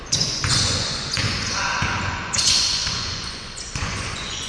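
Basketball bouncing on a hardwood gym court during play: several scattered thuds.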